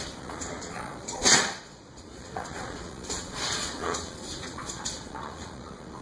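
Pit bulls face to face, with a dog making a string of short vocal noises and one much louder, sharp sound about a second in.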